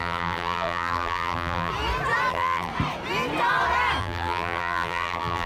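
A crowd of fans cheering and shouting, with many high-pitched voices overlapping.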